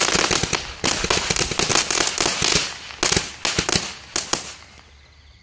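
Flame Thrower Brand 'Incredible' tube firework shooting crackling shots: dense, rapid crackling pops come in waves. They thin to scattered single pops and die away about five seconds in.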